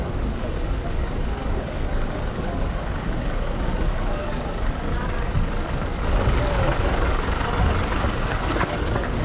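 Street noise dominated by a steady low engine rumble from a box truck at the curb, with the hiss of the street growing a little louder about six seconds in.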